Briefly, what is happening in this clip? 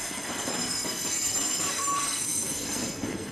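Container flatcars being shunted by a DE11 diesel locomotive, their steel wheels squealing with many high tones and clicking over rail joints and points.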